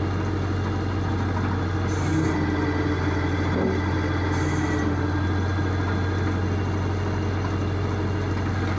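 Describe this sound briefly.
Vertical hydraulic log splitter running with a steady low hum.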